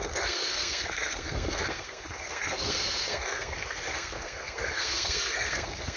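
Wind buffeting the microphone in uneven gusts, over the soft wash of small wind-driven waves lapping at the shoreline.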